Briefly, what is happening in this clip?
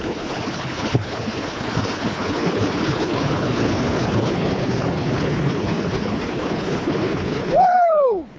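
Nitro bass boat's outboard motor running hard, its propeller churning muddy water and sand as it drives the boat off a sandbar, with a steady rush of spray and wind.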